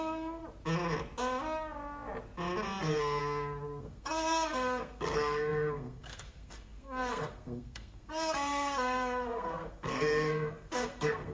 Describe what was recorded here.
cricket outside, exercising creaking with wooden doors inside